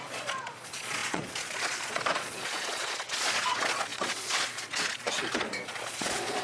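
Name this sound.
checkout scanner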